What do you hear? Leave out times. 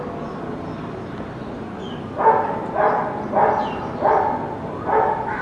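A crow cawing in short, harsh calls.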